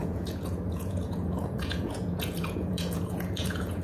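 Close-up eating sounds: chewing and small wet mouth clicks as mutton paya meat is pulled off the bone by hand and eaten, over a faint steady low hum.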